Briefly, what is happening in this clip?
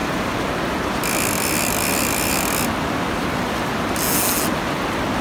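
Steady rush of river water.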